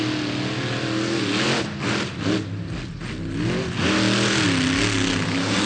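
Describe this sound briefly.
Monster truck engines revving hard, the pitch rising and falling again and again as the trucks drive and spin through loose sand, over the rush of tyres and engine noise. The sound fades in.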